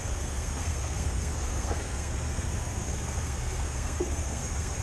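Steady open-water ambience: a constant low rumble with a hiss over it, from water and wind around the boat. A couple of faint ticks near the middle, but no clear reel cranking or drag.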